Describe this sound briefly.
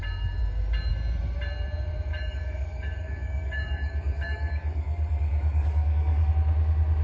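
Pair of EMD SD40N locomotives, each with a 16-cylinder 645 diesel, running under load while shoving a cut of freight cars.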